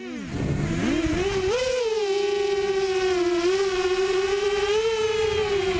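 ImmersionRC Vortex Pro racing quadcopter's motors and propellers whining. The pitch dips and climbs with the throttle in the first two seconds, then holds high with small swings up and down.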